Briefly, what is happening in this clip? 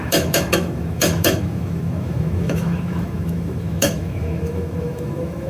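A metal spoon scraping and clinking against a steel kadhai while cream is stirred as it melts down for ghee, in irregular clusters of sharp clicks.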